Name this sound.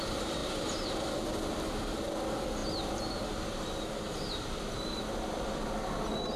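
lava fountain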